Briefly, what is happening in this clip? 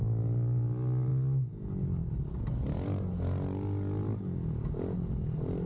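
Honda CRF110F pit bike's single-cylinder four-stroke engine under hard riding. Its pitch climbs under throttle and drops back again and again through gear changes and off-throttle moments.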